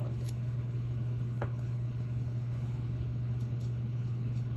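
A steady low hum runs throughout. Over it are faint taps and scrapes from a serrated knife slicing tomato on a plastic cutting board, with one sharp click about one and a half seconds in.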